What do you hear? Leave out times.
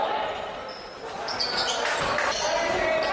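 Live sound of a basketball game in a large gym hall: players' shouts and calls echoing, with the ball bouncing on the wooden floor.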